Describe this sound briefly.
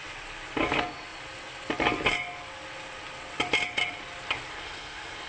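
Peas, tomatoes and spices sizzling in ghee in a steel pot, with a run of sharp knocks as chunks of raw potato are dropped in by hand.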